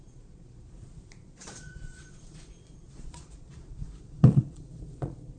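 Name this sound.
camera shutter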